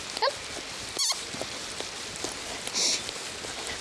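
A rider's short high-pitched kissing and clucking sounds, cues to a horse to keep trotting. There is one squeak about half a second in and another about a second later, then a brief breathy hiss near the end.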